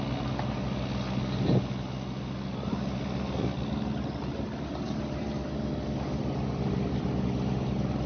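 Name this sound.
barge engine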